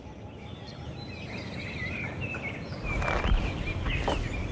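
Garden ambience: small birds chirping in short wavering calls over a faint background hush, with a low rumble coming up about three seconds in and two brief rustles near the end.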